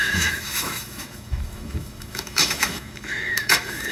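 Cardboard packaging being handled and opened: faint rustling with two sharp clicks, one about two and a half seconds in and one near the end.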